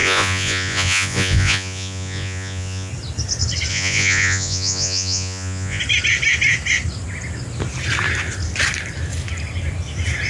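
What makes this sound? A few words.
bird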